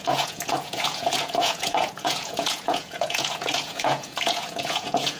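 A hand squeezing and mixing diced chicken in a thick egg and cornflour batter in a plastic bowl: a steady run of wet squelching strokes, about three a second.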